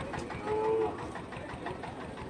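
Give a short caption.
A truck's diesel engine idling with a fast, even clatter.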